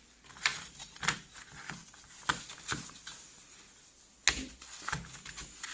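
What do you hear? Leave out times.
Handling noise from a rusty pressed-steel Tonka toy jeep and its plastic wheels being taken apart by gloved hands: scattered clicks and knocks.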